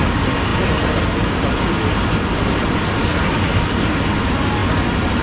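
Steady low rumble and hiss of a seafood stall's background noise in a wet market, with no single sound standing out.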